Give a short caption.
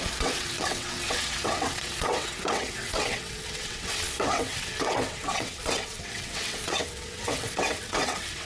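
Cut idli pieces frying in a hot metal kadai, sizzling while a perforated metal skimmer stirs them, with repeated scrapes and clinks of the ladle against the pan.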